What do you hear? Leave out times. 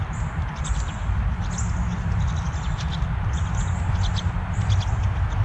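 A flock of pine siskins chirping and twittering, many short high calls in quick succession, over a steady low rumble.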